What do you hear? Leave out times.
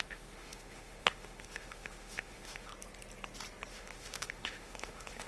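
Abyssinian cat licking and biting at a squeeze-tube paste treat held to its mouth: irregular small wet smacks and clicks of tongue and teeth, a few sharper than the rest.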